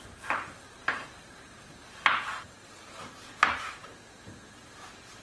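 Kitchen knife cutting through chunks of beef heart and knocking down onto a wooden cutting board, four separate knocks at uneven intervals.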